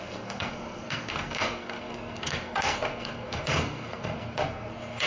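Plastic snap clips of a Lenovo IdeaPad 3 laptop's bottom cover clicking loose one after another as the cover is pried off by hand. The clicks are sharp and irregular, with two close together near the end.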